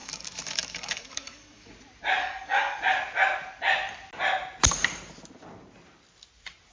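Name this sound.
dog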